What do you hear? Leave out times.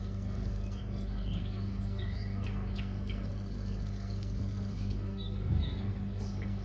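Birds chirping and trilling faintly, in short quick runs of notes, over a steady low hum.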